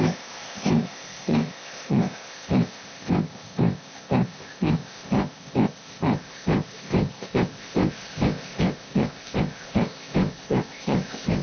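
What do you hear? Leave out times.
GWR 56xx class 0-6-2 tank engine's exhaust chuffing as the train pulls away, the beats quickening steadily as it gathers speed, with a steady hiss of escaping steam alongside.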